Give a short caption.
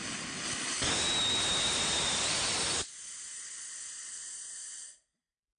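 Homemade ethanol and gaseous-oxygen rocket engine firing: a sharp click.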